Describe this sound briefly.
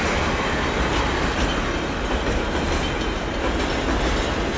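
Double-stack intermodal container cars of a freight train rolling past at steady speed, their wheels clacking over rail joints in a continuous rumble.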